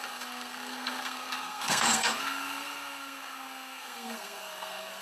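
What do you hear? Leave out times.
Rollback tow truck's hydraulic winch pulling a minivan up the tilted bed: a faint, steady mechanical whine that dips and rises in pitch.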